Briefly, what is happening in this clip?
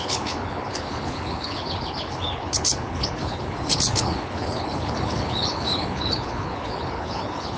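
Small garden birds twittering in repeated short, high-pitched bursts at a seed feeder, over steady background noise.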